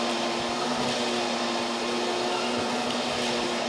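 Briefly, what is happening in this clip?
Vacuum running steadily, a constant hum with two low steady tones under a rushing noise, its hose nozzle sucking yellowjackets off the nest comb.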